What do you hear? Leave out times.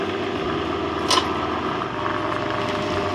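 A pan of vegetable sabzi cooking on a stove: steady sizzling over a low steady hum.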